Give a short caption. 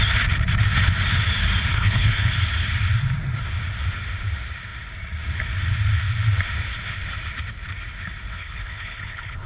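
Wind rushing and buffeting over a GoPro's microphone at downhill speed, mixed with the hiss and scrape of skis and a snowboard sliding on packed snow.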